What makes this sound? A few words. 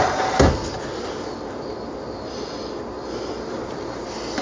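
spatula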